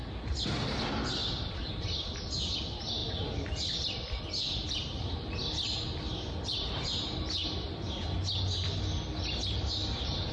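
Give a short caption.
Many birds chirping in quick, repeated short calls over a low background rumble.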